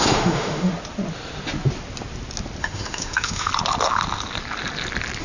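Soft clinks and knocks of a soot-blackened metal pot against a metal mug as a hot brew is poured, the sharpest knock about a third of half a second in.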